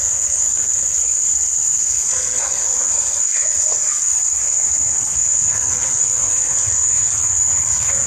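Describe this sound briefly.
A chorus of insects keeps up a steady high-pitched drone, with faint short calls scattered through it.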